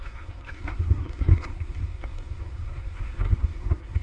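Wind buffeting the microphone: a gusty, fluctuating low rumble, with scattered light clicks and knocks.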